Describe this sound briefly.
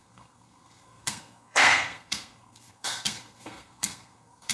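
Freshly restored Joseon sickle being tested for sharpness: a quick swish of the blade through a sheet of paper.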